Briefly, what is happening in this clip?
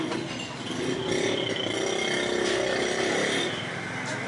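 Street noise: people's voices mixed with motor vehicles.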